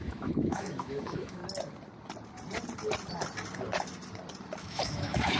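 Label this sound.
horse hooves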